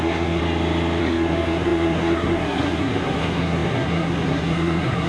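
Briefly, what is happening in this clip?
John Deere 1025R compact tractor's three-cylinder diesel engine running steadily while working a loader.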